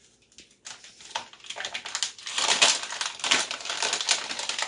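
Crinkly packaging rustling and crackling in the hands as grow sponges are taken out one at a time, starting about a second in and busiest in the second half.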